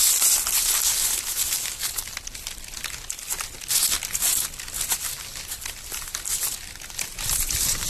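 Dry, dead strawberry leaves crackling and rustling against black plastic mulch film as they are pulled and snipped off the plants, with a couple of sharp clicks along the way. Near the end there is a low rumble of handling noise.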